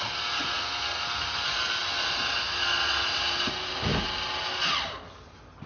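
Powered RV ceiling vent fan's motor running steadily as the fan shuts off and its lid closes, with a thump about four seconds in; the motor stops about five seconds in.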